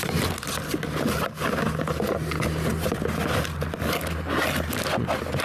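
Cardboard box and plastic packaging being handled: irregular crinkling, rustling and small clicks, over a steady low hum.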